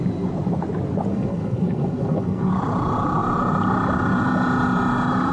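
Underwater crackling and a low hum, then about halfway through a whale starts one long, held call with several tones together.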